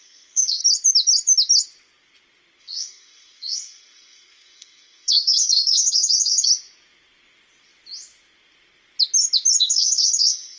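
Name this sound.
songbird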